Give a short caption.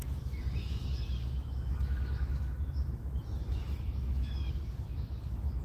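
Several small birds chirping and calling repeatedly, with short high whistled phrases, over a steady low rumble.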